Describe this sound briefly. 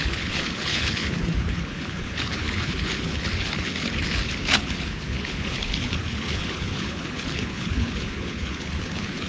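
Steady low rumble and hiss of wind on the microphone.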